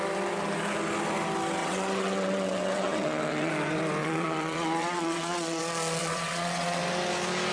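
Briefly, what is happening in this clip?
Four-cylinder Pony Stock race car engines running at steady, moderate revs, several engine notes overlapping and slowly rising and falling in pitch.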